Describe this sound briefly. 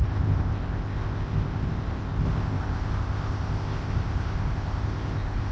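Steady deep rumble of a car driving along a paved road: tyre and wind noise with no change in pace.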